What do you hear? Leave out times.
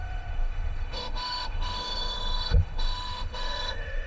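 Boat horns sounding.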